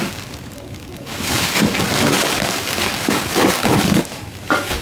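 Plastic bags and foam packing material rustling and crinkling as they are pulled and handled by hand, with sharp crackles, starting about a second in and loudest just before the end.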